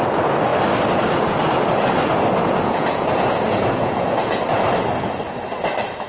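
Passenger train rolling across a steel truss railway bridge, its wheels clattering over the rail joints. The noise fades away from about four and a half seconds in as the train moves off.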